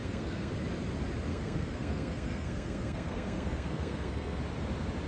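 Waterfall rushing: a steady, even roar of falling water with no breaks.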